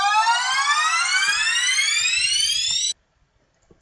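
Trap FX sample (fx3.wav) previewed from FL Studio's browser: a riser that sweeps steadily up in pitch for about three seconds, then cuts off abruptly.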